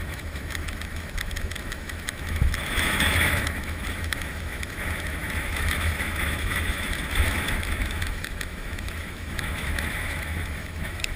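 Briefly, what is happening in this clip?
Jack jump's single ski sliding over snow.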